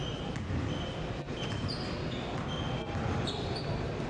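Basketball play on a hardwood court: sneakers squeaking in several short high chirps and the ball bouncing in scattered thuds, over a steady murmur of the crowd in a large gym.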